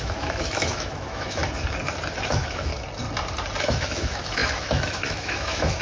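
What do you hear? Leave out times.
Century-old hand-cranked Alexanderwerk meat grinder being turned, mincing chopped raw vegetables, with wet grinding noise and irregular clicks of the crank and screw.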